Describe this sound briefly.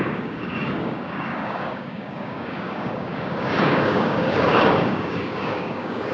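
Jet airliner engines passing the airfield.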